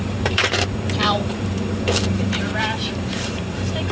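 A skateboard clacks once, sharply, on the asphalt about half a second in, followed by a few lighter knocks. Faint voices talk after it, over a steady low hum.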